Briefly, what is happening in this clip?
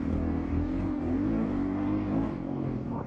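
Dirt bike engine running hard on a motocross track, heard from a camera mounted on the bike, its pitch rising and falling again and again as the throttle opens and closes.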